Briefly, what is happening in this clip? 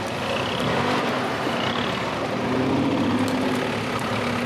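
Off-road 4x4s on a dusty dirt track, engines revving up and falling back over tyre noise as they drive past.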